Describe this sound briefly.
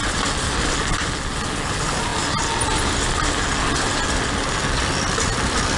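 Steady rumble of a bicycle ride over a paved path.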